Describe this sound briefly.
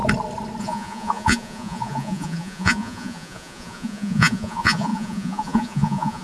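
Stingray making sharp clicks underwater.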